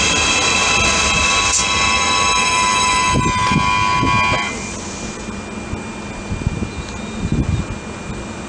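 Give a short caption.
TrainOSE Siemens Desiro electric multiple unit arriving and braking to a stop: its motor whine slides down in pitch as it slows, and a high-pitched brake squeal grows louder.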